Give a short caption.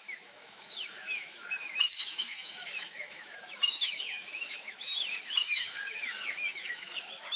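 Birds calling in a dense mix of chirps and trills.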